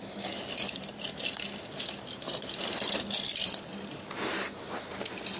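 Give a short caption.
Small die-cast metal toy cars being handled and knocked together on carpet: irregular clicks and clinks with scratchy rustling.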